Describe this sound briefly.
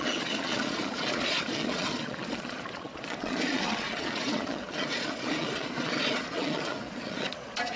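Metal ladle stirring thick, simmering mutton gravy in a large metal pot: a continuous wet churning and slopping.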